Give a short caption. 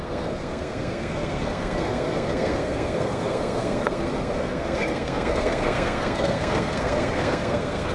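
Motorcycle riding over a brick-paved road, recorded from a camera on the bike: a dense, steady rumble of engine and tyres on the paving stones.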